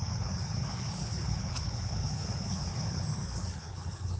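A steady, high-pitched drone of an insect chorus over a low rumble, with a faint click about two seconds in.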